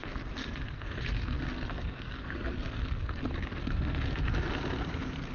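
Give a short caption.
Footsteps crunching and rustling irregularly along a forest trail.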